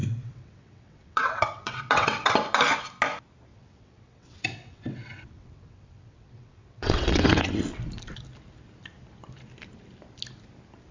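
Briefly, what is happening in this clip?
A metal spoon knocking, scraping and clinking in an open tin can while scooping thick sauce, in separate bursts with quiet gaps.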